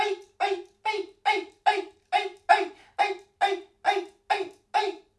Sound effects > Human sounds and actions
Alien - Cheer 10 Ay
Alien / Weird / Other worldly or fake-culture like applauses. I should have stuck to one kind of either bops or chicks or "ayayayay" rather than making multiple different kinds, the result would have been more convincing. Also only 13 different takes is a little cheesy. I find those applause type things need around 20-30. A series of me recording multiple takes in a medium sized bedroom to fake a crowd. Clapping/talking and more original applause types, at different positions in the room. Recorded with a Rode NT5 XY pair (next to the wall) and a Tascam FR-AV2. Kind of cringe by itself and unprocessed. But with multiple takes mixed it can fake a crowd. You will find most of the takes in the pack.
original, solo-crowd, person, experimental, individual, NT5, XY, weird, applause, single, Alien, alternate, Tascam, indoor, Rode, FR-AV2